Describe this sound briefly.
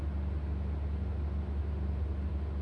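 Cummins ISL9 inline-six diesel engine of a New Flyer XDE40 hybrid bus idling steadily while the bus stands still, heard from inside the passenger cabin as a deep steady hum.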